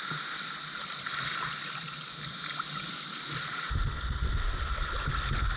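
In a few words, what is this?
waves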